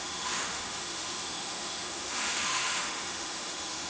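CNC milling machine cutting aluminium plate: a steady machining noise with a thin whine and a hiss of coolant spray, swelling louder twice as the cutter works.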